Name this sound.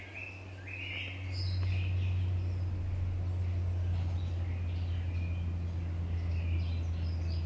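birds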